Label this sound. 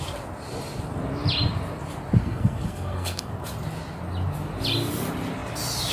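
bird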